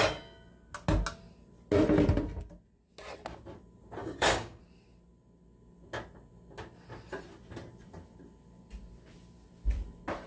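Kitchen clatter of a pan and utensils being knocked and set down: a clank with a brief metallic ring, then a louder clattering burst about one and a half seconds in, a sharp knock, scattered small knocks, and more clatter near the end.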